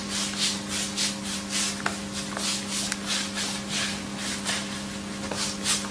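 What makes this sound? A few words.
paintbrush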